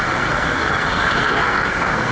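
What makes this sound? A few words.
waves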